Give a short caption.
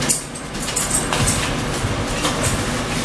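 Eating sounds close to the microphone.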